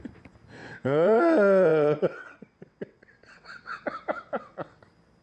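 A man's drawn-out vocal sound, rising then falling in pitch, lasting about a second, followed by a few short, quieter vocal sounds.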